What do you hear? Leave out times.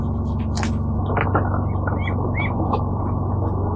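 Knife work with vegetables.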